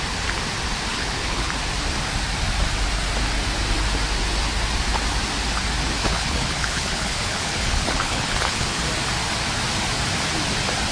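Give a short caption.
Steady rushing noise that rises slightly in level, with a few faint ticks scattered through it.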